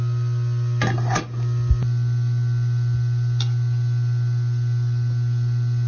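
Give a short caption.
Steady low electrical hum with several overtones above it, unchanging throughout, with a few light clicks and knocks over it.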